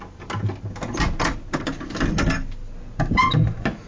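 Keys rattling and clicking in a hotel room's door lock as the door is unlocked and opened, in a quick, irregular run of clicks with a brief squeak about three and a half seconds in.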